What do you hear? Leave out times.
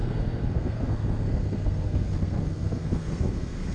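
Ducati Monster 1200's L-twin engine running at a steady cruise under wind noise on the microphone, its note rising and falling slightly through the bends.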